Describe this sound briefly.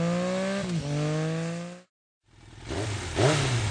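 Engine accelerating, its pitch climbing.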